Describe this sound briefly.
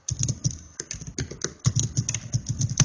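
Typing on a computer keyboard: fast, irregular keystrokes with brief pauses between runs.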